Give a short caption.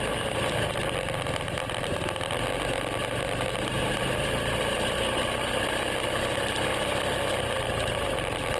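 Supermoto motorcycle engine running steadily while under way, with no clear revving up or down.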